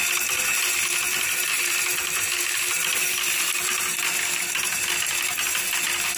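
Electric rotisserie drive of a charcoal souvlaki grill running as it turns the pork skewers: a steady motor hum with fast, even clicking from its gears.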